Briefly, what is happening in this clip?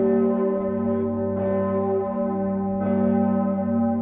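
The 'Osanna' bell of Leipzig's Nikolaikirche, tuned to G below middle C, swinging and ringing on its own.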